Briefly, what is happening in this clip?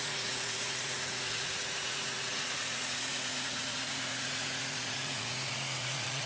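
Old sedan's engine held at steady high revs in a burnout, with the hiss of its front tyre spinning in wet ground and weeds and throwing heavy smoke.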